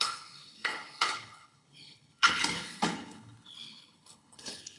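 A metal spoon clinking and scraping against a cooking pot and a glass bowl as fried cashews and raisins are transferred, as a series of separate sharp knocks with short ringing, the loudest about two and a half seconds in.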